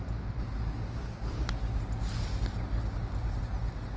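Wind rumbling on the microphone, with a light click at the start and another about one and a half seconds in: a putter striking a golf ball.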